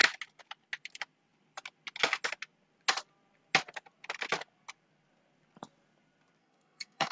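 Typing on a computer keyboard: irregular runs of quiet keystroke clicks, with a pause of about two seconds before a last short burst near the end.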